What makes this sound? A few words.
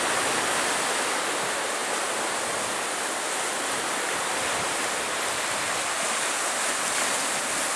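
ocean waves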